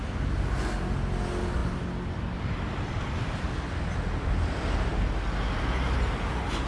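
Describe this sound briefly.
Road traffic: a steady rumble of cars driving along a city street.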